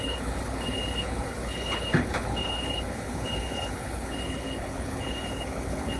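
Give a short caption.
Claas Lexion tracked combine harvester running as it backs down the ramps of a low-loader trailer, its reversing alarm beeping steadily.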